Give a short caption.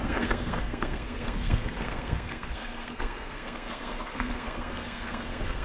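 A mountain bike rolling over a dirt trail, with wind rumbling on the microphone and scattered knocks and rattles from the bike.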